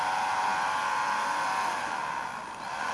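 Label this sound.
power tool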